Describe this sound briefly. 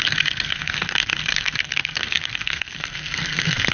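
Heavy rain striking right at the microphone of a motorcycle-mounted camera: a dense, steady crackle of countless drop impacts.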